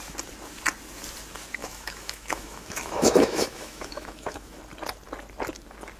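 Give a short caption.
Close-up eating sounds: wet chewing and biting of a fried dough stick, with about five louder slurps of chilli broth and soft tofu from a spoon.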